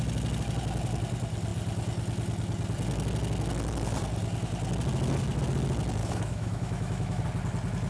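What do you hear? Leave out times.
Harley-Davidson touring motorcycle's V-twin engine idling steadily as the bike is eased forward into a steel wheel chock and backed out again.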